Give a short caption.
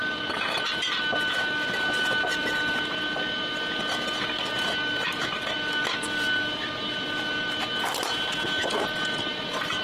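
Scattered metal clanks and knocks as a steel wheel rim is handled and fitted onto a power wheelchair's drive hub, over a steady mechanical whine that holds its pitch throughout.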